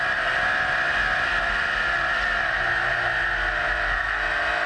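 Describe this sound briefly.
Winged dirt-track sprint car's engine at high revs, heard on board under a loud steady rushing hiss. Its pitch sags and climbs back several times as the car turns through the corners.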